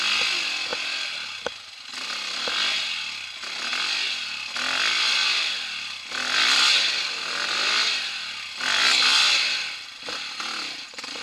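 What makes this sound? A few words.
dirt bike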